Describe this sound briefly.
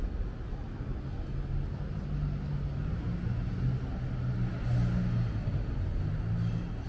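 City traffic rumble.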